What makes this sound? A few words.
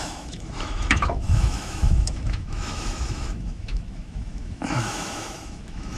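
breathing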